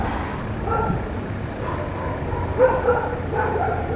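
A dog barking several times, short yips with a couple close together about two and a half seconds in, over a low steady hum.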